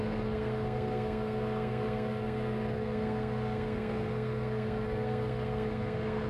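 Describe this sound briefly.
Powered parachute's engine and propeller running steadily in flight: a loud, even drone that holds one pitch.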